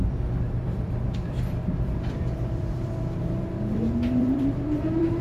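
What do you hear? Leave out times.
Onboard running noise of a Tobu 9000 series electric commuter train: a steady rumble and hum with scattered clicks and two short bursts of hiss.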